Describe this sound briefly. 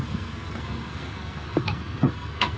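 Toyota minivan's power sliding-door warning beeper: a held tone early on.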